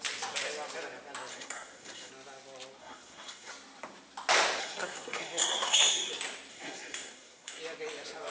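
Celluloid-style table tennis ball clicking off rubber bats and the table top in a rally, a series of short sharp ticks a fraction of a second to about a second apart, the loudest about four and a half seconds in.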